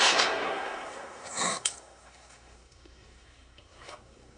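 A single 5.56×45 mm M855 green-tip steel-penetrator rifle round is fired and strikes a steel Level III armor plate. The loud report dies away over about a second and a half, and a shorter burst of noise follows just before one and a half seconds in.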